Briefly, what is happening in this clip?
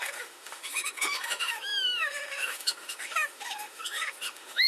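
Squeaky, chipmunk-like chattering of children's voices sped up, with many quick high rising and falling squeals and no low end.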